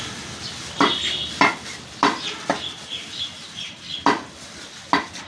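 Heavy butcher's knife chopping beef on a wooden log chopping block: about six sharp, irregularly spaced chops, with lighter taps between them.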